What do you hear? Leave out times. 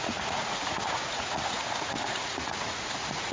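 Hoofbeats of a horse cantering on turf and dirt.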